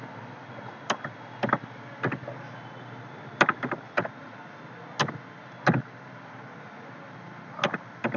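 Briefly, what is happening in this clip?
Computer keyboard keys clicking as a short code is typed: about fifteen sharp clicks at irregular spacing, some single and some in quick pairs, with pauses between. A steady low hum runs underneath.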